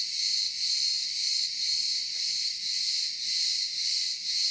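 A steady, high-pitched chorus of insects that swells and fades gently. It runs continuously behind everything else.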